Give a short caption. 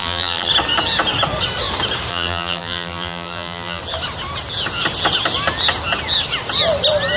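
Several small birds chirping and calling.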